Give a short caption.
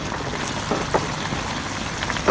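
Stir-fry in a wok bubbling and sizzling, chicken and vegetables simmering in stock thickened with cornflour into a plum-sauce gravy. It is a steady crackling hiss with scattered small pops and a few sharper clicks.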